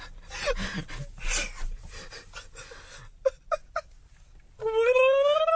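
A man laughing: breathy, wheezing bursts of laughter, a few short voiced yelps, then, about four and a half seconds in, a long high-pitched vocal sound that rises steadily in pitch.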